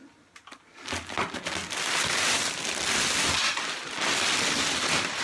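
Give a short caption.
Plastic mattress packaging crinkling and rustling as it is handled.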